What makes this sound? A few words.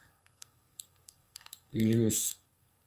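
stylus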